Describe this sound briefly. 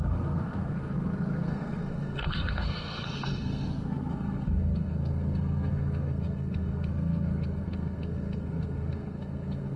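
Cabin sound of a 1992 Volvo 940 Turbo being driven: the turbocharged four-cylinder engine and road noise make a steady low hum.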